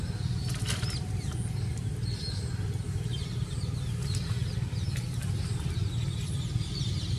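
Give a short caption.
A steady low rumble.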